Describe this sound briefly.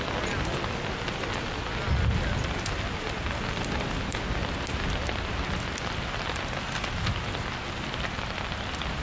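Steady rain with low thunder rumbling several times.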